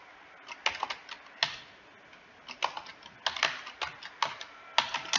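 Typing on a computer keyboard: sharp keystrokes in short irregular runs, with a pause of about a second near the middle, as a search word is typed, corrected and retyped.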